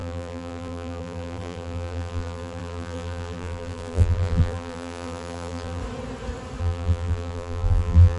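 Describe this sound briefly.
Honey bees buzzing steadily in a dense, even hum from a colony opened for inspection, with a frame of bees held up over the hive.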